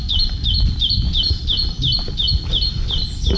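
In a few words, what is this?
wildlife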